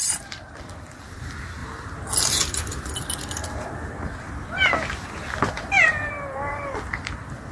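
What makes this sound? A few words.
cat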